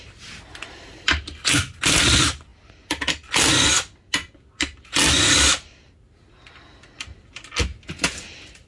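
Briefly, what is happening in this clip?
Ratchet with a 12 mm socket clicking in short runs as bolts are backed out of an automatic transmission valve body, with sharp metal clinks of bolts and tools between.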